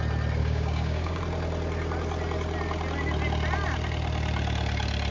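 1949 Ford 8N tractor's four-cylinder flathead engine running steadily at low speed as the tractor backs out slowly.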